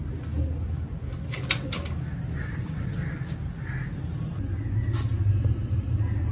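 Sharp metal clicks about one and a half seconds in, and another a few seconds later, from the sliding bolt latch and wire-mesh door of a pigeon loft box. A steady low rumble underneath, and several short bird calls in a row from about two to three and a half seconds in.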